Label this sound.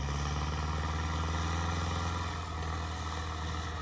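tractor engine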